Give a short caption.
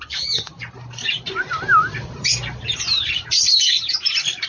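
Pineapple green-cheeked conures calling in a cage.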